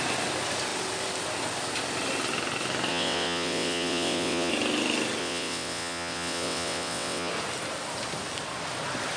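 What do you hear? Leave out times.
Roadside grill stall: a steady sizzling hiss under a running vehicle engine.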